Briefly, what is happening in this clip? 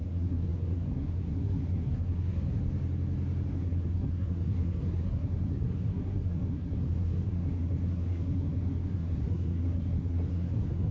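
Fishing vessel's engine running steadily at speed: a deep, even drone, with the rush of wind and water under it.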